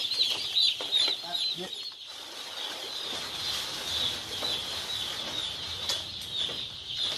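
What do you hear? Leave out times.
A large flock of broiler chicks peeping continuously, many high, short chirps overlapping into a steady chorus.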